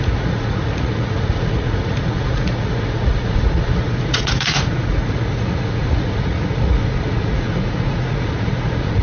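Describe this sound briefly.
Steady low mechanical hum of room background noise, like a running fan.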